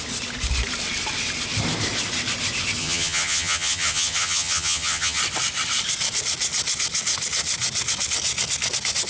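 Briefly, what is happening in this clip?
Excavated finds being scrubbed clean by hand, scattered clicks and clinks as objects are handled.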